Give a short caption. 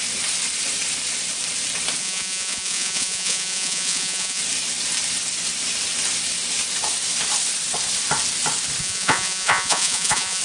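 Soyrizo and chopped onion sizzling steadily in a nonstick frying pan, a constant high hiss of frying.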